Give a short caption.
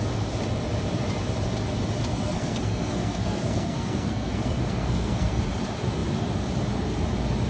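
Intermittent-and-rotary label printing press running: a steady, even mechanical noise from its drive and rollers as the printed web feeds through.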